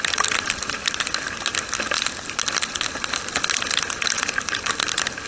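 Raindrops striking the camera and its microphone on a moving motorcycle: a dense, irregular patter of sharp ticks.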